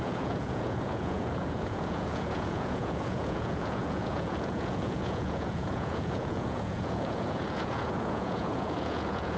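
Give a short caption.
Steady engine and road noise of a vehicle driving along without let-up, with a constant low drone beneath a broad rushing noise.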